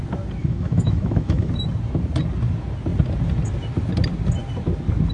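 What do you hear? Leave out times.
Low, unsteady rumble of a boat moving across a lake, with scattered faint high chirps.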